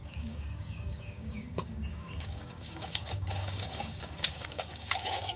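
Hands rubbing salt into a raw whole chicken in a metal bowl: irregular wet squishing and light slaps of palms on the skin, mostly in the second half.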